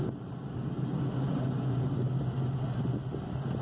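Car engine and road noise heard from inside the cabin: a steady low hum over an even rush of noise as the car moves slowly in traffic.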